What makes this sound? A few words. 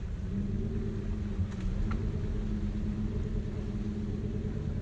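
SUV engine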